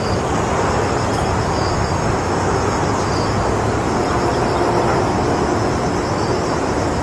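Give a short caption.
Steady, high-pitched chorus of cicadas.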